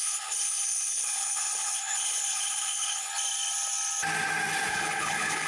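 Bandsaw cutting through a log of very dry, hard hardwood held in a log cutting sled: a steady, high-pitched whine of blade and wheels. About four seconds in the sound changes abruptly to a fuller, lower-reaching run of the saw.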